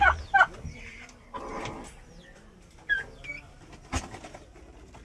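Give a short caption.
Turkeys and chickens giving short, scattered high-pitched calls, with a couple of sharp knocks between them.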